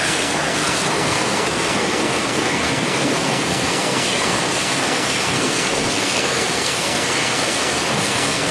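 A freight train's covered hopper cars rolling past directly below: a steady, loud rumble and rattle of steel wheels on the rails.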